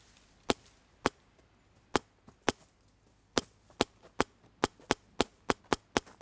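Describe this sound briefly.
Paintball gunfire.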